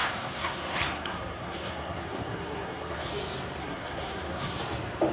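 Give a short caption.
Handling noise from a white plastic earbuds charging case being picked up off a table and turned in the hand.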